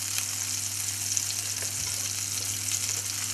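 Whiting fillets shallow frying skin side down in hot oil in a frying pan: a steady sizzle with small crackles, over a faint low hum.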